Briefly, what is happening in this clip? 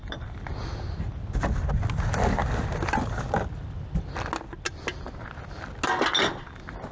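Hands rummaging through rubbish in a plastic wheelie bin: packaging rustling and shifting, with bottles clinking against each other in a string of short clatters.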